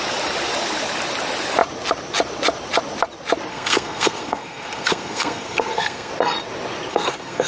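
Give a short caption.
Oysters in their shells sizzling over a fire, the sauce bubbling with a steady hiss.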